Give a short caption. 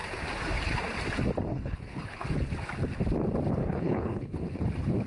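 Wind buffeting the microphone in gusts over the rush and splash of water against the hulls of a small sailing catamaran under way.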